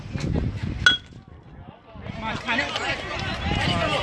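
An aluminium bat hits a pitched ball about a second in: one sharp ping with a brief metallic ring. About a second later several spectators' voices start up, talking and calling out.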